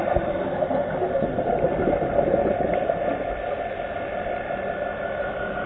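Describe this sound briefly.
Underwater ambience heard through an action camera's waterproof housing: a steady, muffled crackling hiss.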